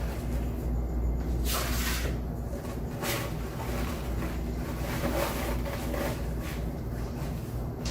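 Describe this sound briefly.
Soft, intermittent rustling and crinkling of deco mesh and wired ribbon as hands work them into a swag.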